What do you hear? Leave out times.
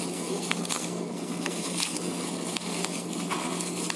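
Plastic bubble-wrap packaging rustling and crinkling under the hands as it is pulled and twisted in an effort to tear it open, with scattered small crackles.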